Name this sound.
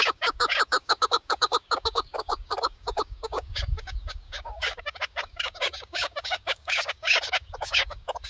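chukar partridge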